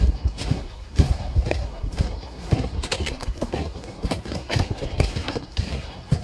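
Footsteps walking over a path laid with landscape fabric and wooden boards, a steady run of irregular knocks.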